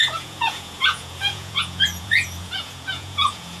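A dog whining and yipping in short, high-pitched cries, about two or three a second, over the steady low hum of the boat's engine.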